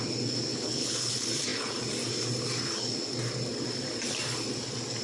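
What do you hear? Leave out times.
Shrimp and broccoli stir-fry frying in a pan, a steady sizzle.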